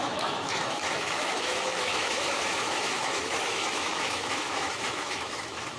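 Large audience laughing and applauding: a dense, steady clatter of clapping mixed with laughter, dying away near the end.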